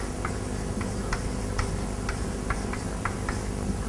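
Chalk clicking and tapping against a blackboard as a word is written by hand: short, irregular clicks, two or three a second, over a faint steady room hum.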